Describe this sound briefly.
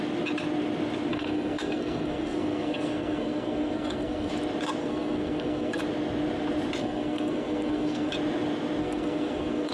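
A metal spoon clinking and scraping against a stainless-steel mixing bowl and a plated mould while beef tartare is scooped and pressed into shape: scattered light clinks over a steady hum.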